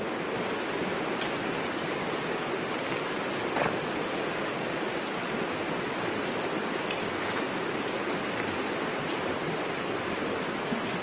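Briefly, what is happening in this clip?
Steady rushing of a flowing river, with a few faint clicks scattered through it.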